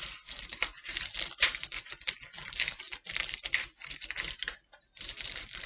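Aluminium foil crinkling and rustling under a pizza as hands tear the pizza apart, an irregular run of crackles with a brief pause about four and a half seconds in.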